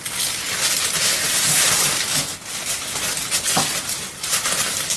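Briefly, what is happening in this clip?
Paper wrapping crinkling and rustling irregularly as it is unrolled by hand from around a wand.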